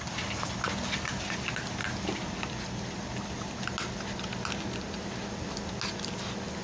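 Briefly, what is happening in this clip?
Young raccoons eating.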